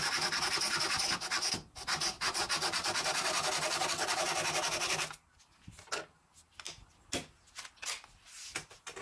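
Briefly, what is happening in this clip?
Hand saw cutting through a strip of wood, in quick back-and-forth strokes with one short pause.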